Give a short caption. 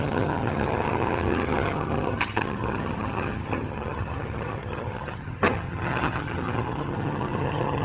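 Skateboard wheels rolling over rough concrete and asphalt.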